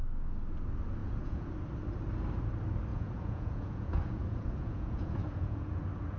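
Steady low outdoor rumble at a car charging stall, with a faint hum in the second half and one brief knock about four seconds in.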